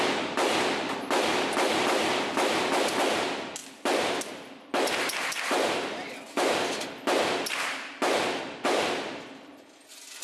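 A suppressed pistol fired in a rapid string of about twenty shots, roughly two a second and unevenly spaced, each shot echoing in an indoor range. The firing stops about nine and a half seconds in.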